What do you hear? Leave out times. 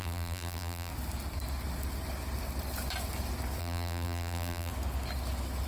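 Low rumble of wind buffeting the microphone, with a few sharp clicks over the open wood cooking fire as pans of meat and vegetables are stirred.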